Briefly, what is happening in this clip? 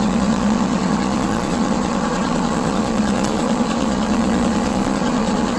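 Old dump truck's engine running steadily with a deep hum, heard from inside the cab.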